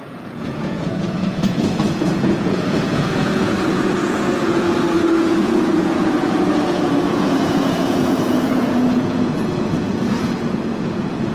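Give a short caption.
Osaka Loop Line 103 series electric train (set LA4) pulling into the station and slowing, wheels running over the rail joints with a falling whine as it brakes.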